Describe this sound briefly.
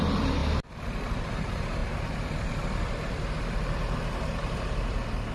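Heavy diesel engines of a JCB backhoe loader and an Ashok Leyland six-wheel tipper truck running steadily.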